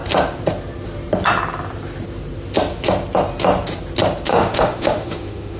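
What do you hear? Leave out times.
Kitchen knife mincing shallots on a wooden cutting board: quick, irregular runs of sharp chops against the wood, with short pauses between the runs.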